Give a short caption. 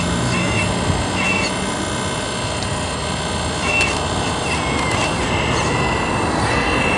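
Radio-controlled model excavator with a rock grapple working: a high motor whine that starts and stops as the boom and grapple move, over a steady hiss, with a couple of sharp clicks.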